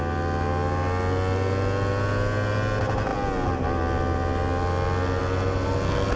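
Kawasaki Ninja 300's parallel-twin engine running while the bike is ridden, its note climbing slowly under light throttle, easing briefly about two and a half seconds in, then holding steady.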